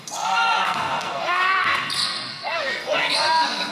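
A basketball game in a gym: a ball bouncing on the court and sneakers giving several short, high squeals on the floor, echoing in the hall.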